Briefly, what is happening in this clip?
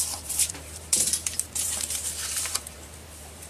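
Sheet of craft paper being handled and cut with scissors.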